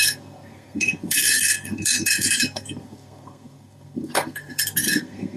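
Small plastic sewing clips clinking and rattling against a ceramic dish as a few are picked out, in several short bursts, with a sharp click a little after four seconds in as a clip is handled at the fabric.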